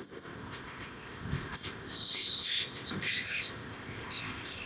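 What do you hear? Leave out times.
Great tit calls.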